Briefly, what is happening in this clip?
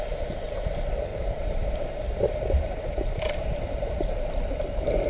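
Muffled underwater sound picked up by a camera just below the surface: a steady low rumble with a constant hum, scattered faint clicks, and the churning of swimmers kicking at the surface.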